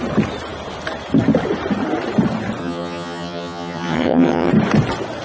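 A canoe being paddled: water swishing and splashing under the paddle, with a few sharp knocks of paddle against the canoe scattered through, several close together near the end.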